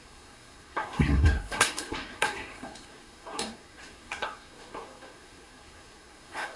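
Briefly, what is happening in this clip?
Metal hand tools and parts clanking and knocking as they are handled.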